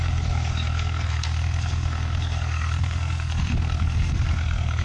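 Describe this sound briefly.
Allis-Chalmers WD45 tractor engine running steadily under load as it pulls a tandem disc, a constant low drone.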